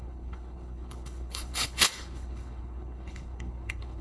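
Cordless drill-driver running down the small clutch pressure-plate bolts on a 125 cc ATV engine, with a cluster of sharp clicks about two seconds in and a few fainter ones later, over a steady low hum.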